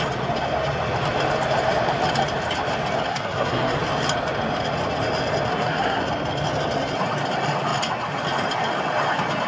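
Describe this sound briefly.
Miniature railway train running along the track: a steady engine drone with a low rumble, and occasional short clicks from the wheels on the rails.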